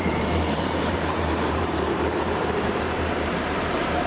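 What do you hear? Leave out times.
Heavy diesel buses and trucks passing on a highway.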